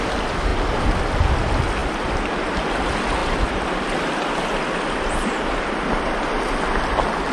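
Shallow mountain stream running steadily over a cobble bed, an even rushing of water.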